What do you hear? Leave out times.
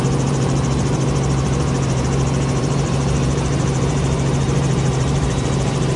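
Robinson R44 helicopter in flight: its rotor and six-cylinder Lycoming piston engine make a steady, unbroken drone with a strong low hum.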